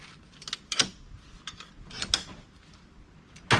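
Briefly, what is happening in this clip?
Irregular clicks and knocks of objects being handled.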